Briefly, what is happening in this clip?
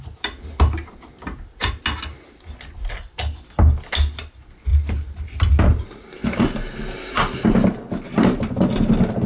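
Irregular clicks, taps and knocks of a flathead screwdriver and small metal and plastic parts being handled while the carburetor is unscrewed and worked off a Poulan 3400 chainsaw.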